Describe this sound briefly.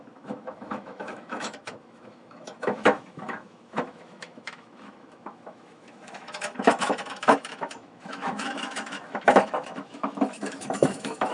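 Screwdriver backing out the Phillips screws on the steel band that clamps a Predicta television's CRT cover: faint scattered clicks and small metal-on-metal scrapes.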